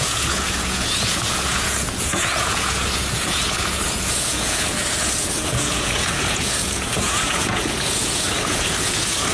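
Gloved hands mixing raw prawns through a wet spice marinade on a steel plate: a steady squelching, crinkling sound of food and thin plastic gloves, with scattered sharp clicks.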